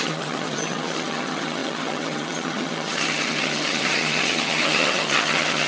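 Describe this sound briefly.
Reeves circular sawmill running, its large blade sawing a log on the carriage, a steady high whine over machine rattle.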